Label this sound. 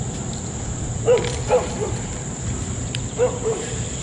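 animal call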